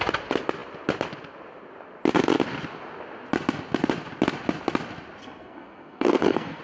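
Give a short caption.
Daytime aerial fireworks shells bursting.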